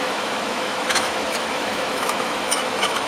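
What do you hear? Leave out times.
Steady fan-like background hum.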